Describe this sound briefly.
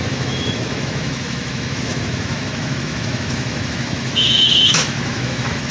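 Steady rumble of background vehicle traffic.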